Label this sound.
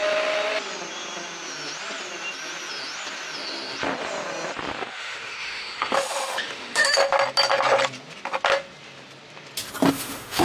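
angle grinder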